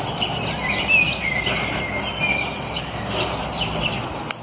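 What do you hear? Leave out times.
Metal rings of a riveted mail patch clinking lightly as they are handled and worked into the weave, with birds chirping in the background.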